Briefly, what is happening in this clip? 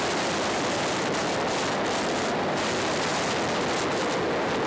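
Loud, steady rush of wind over the microphone mixed with the running noise of a vehicle moving at speed.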